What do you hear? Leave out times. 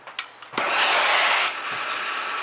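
Handheld trigger-start gas torch heating a copper seam for soldering.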